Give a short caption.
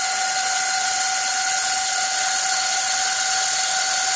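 Metal lathe cutting steel: steady machining noise with a high, steady whine over a hiss.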